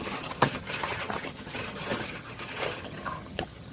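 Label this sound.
crumpling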